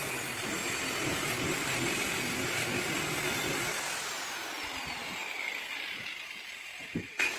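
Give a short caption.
Handheld electric wall-cutting tool running as it grinds a groove into a brick wall.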